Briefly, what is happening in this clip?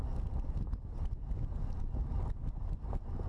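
Wind buffeting the microphone of a camera on the back of a BMW 320 convertible driving with the top down, over a steady low rumble of engine and road noise.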